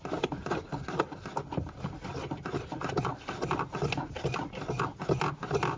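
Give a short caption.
Hands rubbing and scraping against the Renault Twingo's plastic dashboard trim, with scattered clicks and knocks.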